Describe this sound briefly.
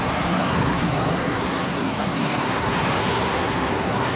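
Strong wind of an approaching storm blowing over the microphone.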